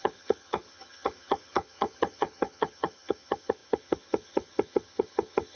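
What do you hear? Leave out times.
Forged chef's knife chopping garlic on a wooden cutting board. A few separate heavy knocks come first.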